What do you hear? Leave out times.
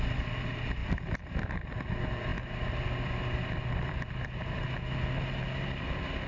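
SCCA Spec Racer Ford's four-cylinder race engine running hard on track, heard from the onboard camera. The engine note climbs repeatedly and drops back as the car accelerates, changes gear and slows for corners.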